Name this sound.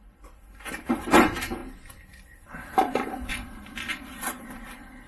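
knocks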